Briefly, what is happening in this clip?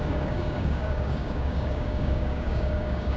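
Outdoor city ambience: a steady low rumble with a faint constant hum and a few light clicks.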